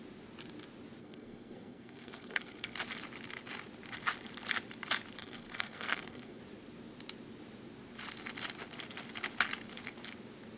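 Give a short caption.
Small BeadOs beads clicking and rattling as fingers pick them out of a plastic compartment tray and press them onto a plastic pegboard, in scattered clusters of light clicks and rustles. A steady low hum runs underneath.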